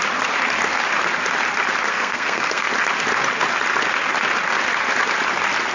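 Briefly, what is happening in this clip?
Large theatre audience applauding steadily, heard from the balcony: a dense, even wash of many hands clapping.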